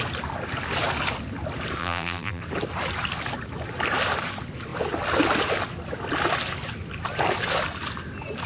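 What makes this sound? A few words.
water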